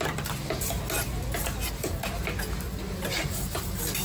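Knife chopping into fish on a cutting block: a run of sharp, irregular strikes about two to three a second, over a steady low rumble of market background.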